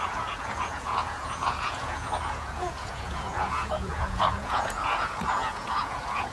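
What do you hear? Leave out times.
A flock of greater flamingos calling continuously, a dense goose-like gabbling and honking of many birds at once.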